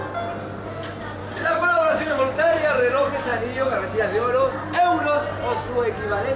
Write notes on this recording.
La joya del pacífico interpretada por el trío Dilema, Mercado El Cardonal